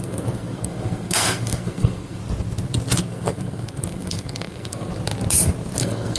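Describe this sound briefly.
Micro SD card packaging being worked open by hand: scattered crinkling, clicking and tearing of plastic and card.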